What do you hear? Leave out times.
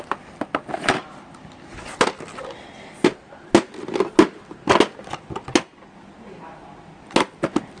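Plastic VHS tape cases being handled, picked up and set down on a carpet: a string of irregular sharp clacks and knocks.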